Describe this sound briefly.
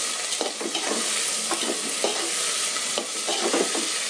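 Sliced onions sizzling in hot oil in an aluminium pressure cooker on a high flame, being stirred with a spatula that scrapes and knocks against the pot.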